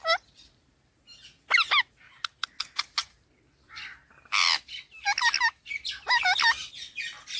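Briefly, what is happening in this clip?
Rose-ringed parakeet (Indian ringneck) calling: chattering and short chirps, broken by a few loud shrill screeches.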